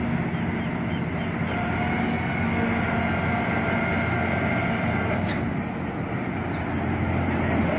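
Preet 987 combine harvester's diesel engine running steadily as the machine drives along.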